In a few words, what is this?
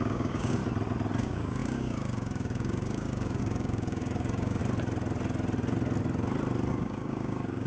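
motorcycle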